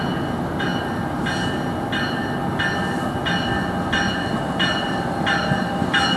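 A train's bell ringing steadily, about three strikes every two seconds and growing louder as the train approaches, over the rumble of the train on the rails.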